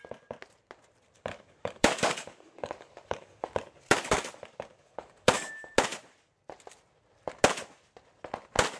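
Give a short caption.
Pistol fired in a long, irregular string of about thirty shots, many in quick pairs.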